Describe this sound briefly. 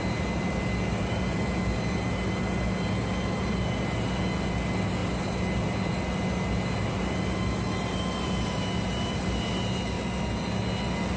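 Handheld power grinder running steadily against the head of a ship's main-engine exhaust valve, cleaning it.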